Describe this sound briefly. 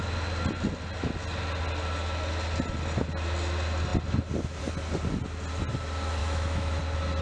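Diesel shunting locomotive running as it moves slowly along the track: a steady low engine drone with a thin whine above it and scattered knocks.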